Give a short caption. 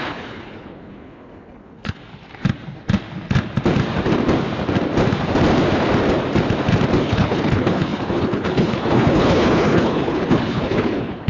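Fireworks bursting overhead.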